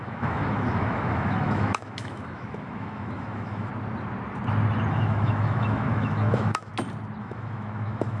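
Softball bat hitting front-tossed balls: two sharp cracks of contact about five seconds apart.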